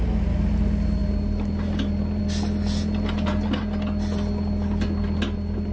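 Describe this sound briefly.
Heavy diesel engines of an excavator and a loaded truck running hard as the excavator drags the truck uphill by a chain hooked to its bucket.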